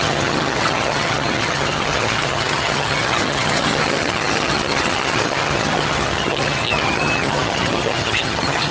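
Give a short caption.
A resting seabird flock of gulls, terns and black skimmers calling: quick series of short high notes and a few wavering calls, over a steady wash of surf and wind.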